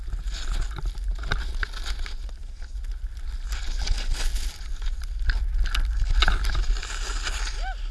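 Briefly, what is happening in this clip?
Snowboard sliding and carving over snow.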